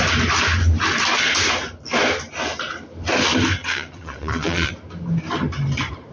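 Plastic rattling and scraping as hands handle a toothed plastic strip from a blind's headrail, in short irregular bursts over a low steady hum.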